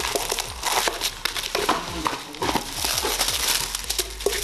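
Clear plastic wrapping crinkling and crackling as hands fold it tightly around a bundle of three firecracker tubes, in quick, irregular rustles.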